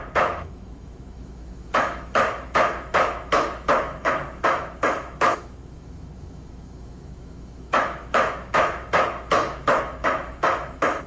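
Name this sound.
meat mallet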